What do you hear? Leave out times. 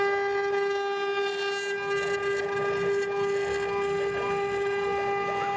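Spindle motor of a desktop 9018 CNC router whining steadily at one high pitch with a stack of overtones, over a noisy hiss as its engraving bit carves a relief into a wooden panel.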